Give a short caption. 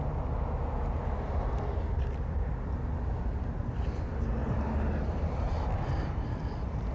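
Steady low background rumble and hiss with a few faint ticks, no distinct event.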